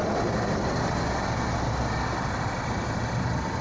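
A vehicle engine idling with a steady low sound and no changes in speed.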